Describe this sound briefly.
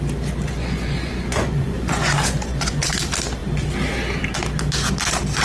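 A foil Magic.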